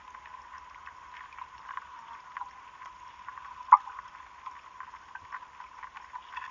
Aukštumala raised bog, Lithuania, dystrophic lake
The Aukštumala raised bog. Hydrophone in the little lake.
Klaipėdos apskritis, Lietuva